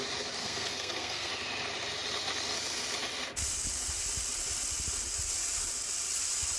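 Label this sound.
chainsaw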